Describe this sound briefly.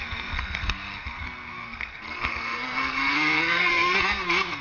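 Vintage 125 cc two-stroke motocross bike engine at racing speed, revving up hard and falling back over and over through gear changes and corners, heard from a helmet camera on the rider.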